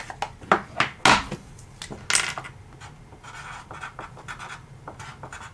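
Objects handled on a wooden tabletop: a few sharp knocks about half a second in, the loudest a dull thud, then a short scrape and light scratching and tapping.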